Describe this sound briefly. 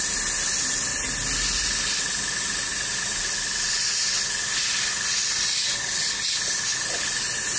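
Gravity-feed airbrush hissing with compressed air.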